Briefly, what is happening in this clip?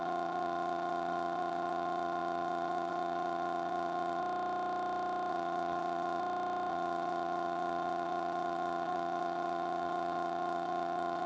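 A steady drone of several held tones sounding together, unchanging in pitch and loudness.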